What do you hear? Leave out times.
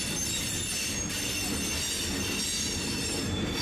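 Freight cars rolling slowly past: a steady rumble of steel wheels on rail, with high-pitched wheel squeal that comes and goes.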